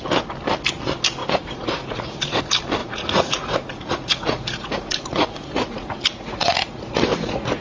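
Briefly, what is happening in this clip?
A crisp raw fruit cucumber being bitten and chewed close to the microphone: a steady run of fast, wet crunching chews.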